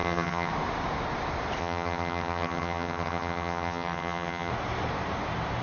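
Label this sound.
electric train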